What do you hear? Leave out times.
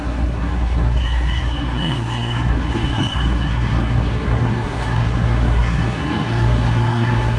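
CrossCountry Voyager diesel multiple unit running in along the platform, its underfloor diesel engines giving a steady low drone that slowly grows louder as it nears.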